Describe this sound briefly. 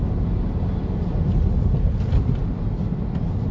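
Toyota Kijang Innova Reborn driving, heard from inside the cabin: a steady low rumble of road and engine noise.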